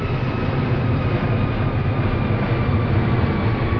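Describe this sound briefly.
Steady jet airliner drone: a low, even rumble with faint high engine whine tones held over it.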